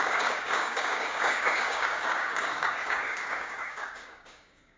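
Audience applauding, many hands clapping at once; the applause dies away about four seconds in.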